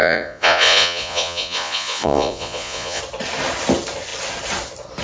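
A spoon clicking and tapping against a bowl as jerky seasoning is added, with one sharp knock a little over one and a half seconds in, then softer sounds of hands mixing ground venison in the bowl.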